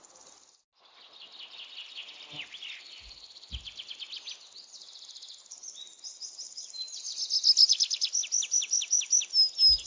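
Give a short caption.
Birds trilling and chirping in rapid high runs over a steady chirring of crickets.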